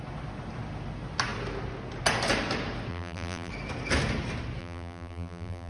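A few sharp, echoing knocks and thuds from work equipment being handled at a service truck, over a steady background hum. The hard concrete of a parking garage makes each knock ring briefly.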